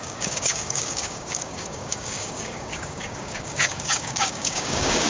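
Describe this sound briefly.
A small dog playing on a lawn, with faint dog sounds and scattered short ticks.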